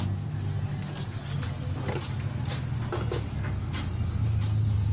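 A series of sharp metallic clinks from a wrench working on an engine's exposed valve train and rocker arms, over the steady low hum of a running vehicle engine.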